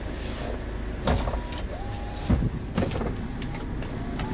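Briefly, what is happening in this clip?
Kia Bongo truck's engine idling, heard inside the cab as a steady low rumble, with scattered clicks and knocks from the controls.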